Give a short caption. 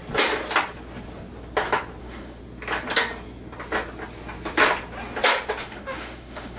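Irregular clacks and knocks of baby toys on plastic high-chair trays: wooden peg-puzzle pieces and a plastic pop-up toy's balls and buttons, struck and handled by the babies, sometimes several in quick succession.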